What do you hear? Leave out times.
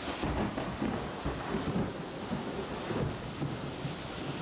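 Heavy rain pouring steadily.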